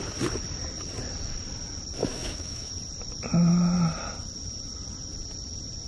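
Night insects singing a steady, faint, high-pitched trill, with a few light clicks of footsteps or brushing through plants and a short low hum of a voice about three and a half seconds in.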